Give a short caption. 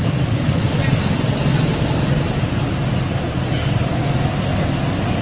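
A steady, low rumble of outdoor background noise.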